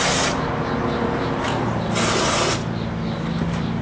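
Aerosol can of carburetor cleaner spraying in two short hissing bursts, the first at the start and the second about two seconds in. It is being sprayed into the nooks of a bare steel motorcycle frame to clean it.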